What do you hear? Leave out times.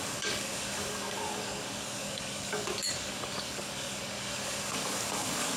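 Chicken broth boiling in a pan with a steady bubbling hiss while cornstarch slurry is stirred in with a metal ladle. A few sharp clinks of the ladle sound.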